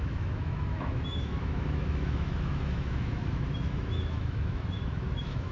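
Steady low rumble of street traffic, with a few short, faint high chirps now and then.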